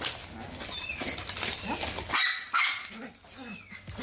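Dogs barking in excited play, with two loud sharp barks close together about two and a half seconds in and smaller barks around them.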